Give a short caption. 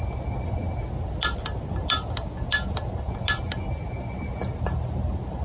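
Piezo igniter of a GasOne GS-7800 backpacking stove snapping as it is pressed over and over to light the gas: a dozen or so sharp clicks in two bunches.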